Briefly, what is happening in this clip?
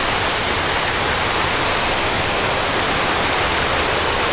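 River water rushing steadily over rocky riffles, a constant even rush of white water.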